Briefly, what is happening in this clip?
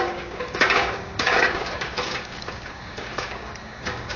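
Scattered knocks and clatter, with brief voices in between.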